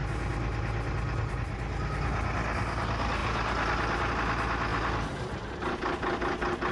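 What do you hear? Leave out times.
Mercedes-Benz Atego truck's diesel engine idling steadily at about 500 rpm.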